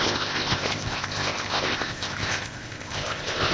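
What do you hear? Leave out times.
Clear plastic gift bag crinkling and rustling continuously as it is handled and gathered around a wicker basket, with a few sharper crackles along the way.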